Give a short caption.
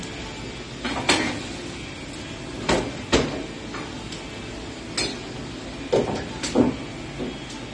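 Irregular metal clanks and knocks, about seven of them, over a steady background rush, as the wood-fired arch of a 30" x 8' CDL maple sap evaporator is stoked: firebox door and wood being handled while the pans boil.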